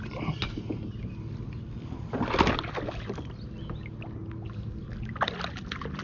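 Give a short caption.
Irregular splashing and knocking as a hooked fish is netted into a plastic kayak: water splashing at the net, and rod, net and gear bumping the hull in scattered bursts.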